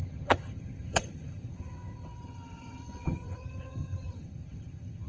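Two sharp cracks of golf clubs striking balls, about two-thirds of a second apart. Then a long, steady, high-pitched vocal note held for nearly three seconds, with a dull thump partway through.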